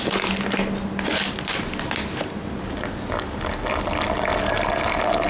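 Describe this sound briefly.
Soft kitchen handling sounds.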